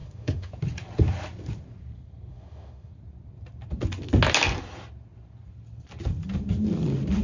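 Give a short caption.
A cat hissing at a puppy, with low drawn-out growls between the hisses.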